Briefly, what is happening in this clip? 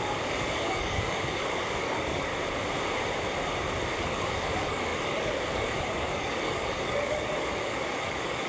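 Torrential rain pouring down steadily, an even, dense hiss with no break.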